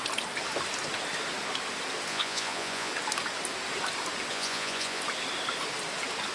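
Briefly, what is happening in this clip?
Steady rushing of water, with scattered small ticks over it.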